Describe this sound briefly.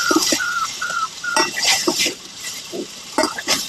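Water spinach sizzling in a large metal wok.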